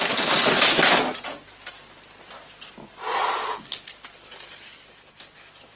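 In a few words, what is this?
cash register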